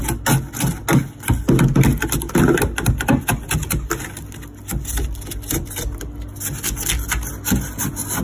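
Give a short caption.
Kitchen knife blade scraping and chipping thick ice off the inside walls of a freezer, in quick, irregular rasping strokes with a couple of brief pauses.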